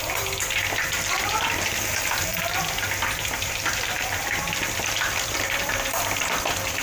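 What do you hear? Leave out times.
Spice-marinated chicken pieces deep-frying in a wok of hot oil: a dense, steady crackle and sizzle of heavy bubbling, the chicken still giving up its water. Now and then a metal spatula or spoon knocks and scrapes against the wok as the pieces are stirred.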